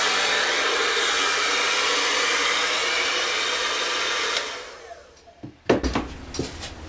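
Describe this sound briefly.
Hand-held hair dryer running steadily on one setting, blowing wet acrylic pouring paint across the canvas.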